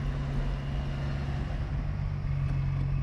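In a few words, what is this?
dump truck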